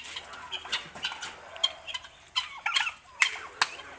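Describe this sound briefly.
Helmeted guinea fowl and turkeys calling in a pen: many short clucks and chattering calls one after another, with sharp clicks mixed in.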